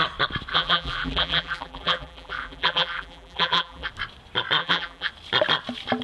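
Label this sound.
duck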